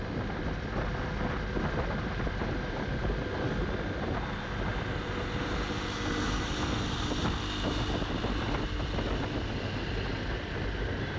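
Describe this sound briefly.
Honda CRF250L's single-cylinder four-stroke engine running at a steady cruise, mixed with wind rush on the camera microphone.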